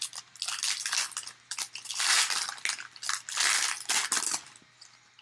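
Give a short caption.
Foil trading card pack wrapper crinkling and tearing as it is opened by hand: an irregular run of crackly rustles.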